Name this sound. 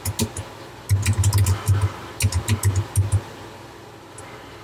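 computer keyboard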